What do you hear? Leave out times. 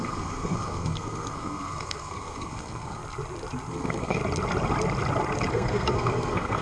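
Muffled underwater sound inside a GoPro's waterproof housing.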